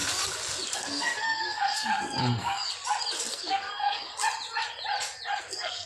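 Chickens: a rooster crowing about a second in, then a fast run of short clucking calls.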